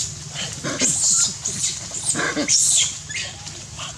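Baby macaque screaming in distress while an adult macaque grabs and holds it: a run of about five shrill, wavering screams in four seconds.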